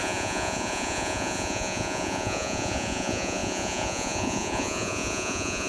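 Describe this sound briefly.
Dental soldering torch flame hissing steadily while heating the joint of a gold bridge.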